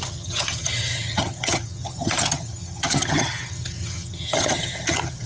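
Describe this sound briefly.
Small cosmetics in plastic packaging rustling, crinkling and knocking together as they are put back into a bag, in several brief, irregular handlings.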